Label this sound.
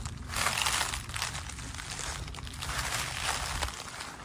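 footsteps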